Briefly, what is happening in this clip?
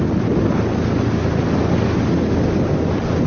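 Wind buffeting the microphone of a camera riding low on a moving boat, with water rushing and splashing past the hull in a loud, steady rush.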